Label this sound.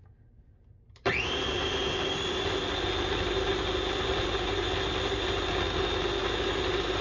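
food processor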